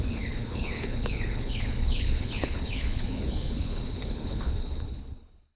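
Insects droning steadily on one high pitch. A bird calls a run of about eight short falling notes, coming closer together over about two seconds. A low rumble sits on the microphone throughout, and everything fades out abruptly near the end.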